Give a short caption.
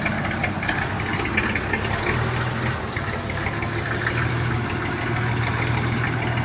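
Old FNM dump truck's diesel engine running steadily at low revs while the truck creeps along.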